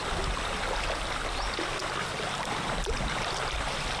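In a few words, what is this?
pouring water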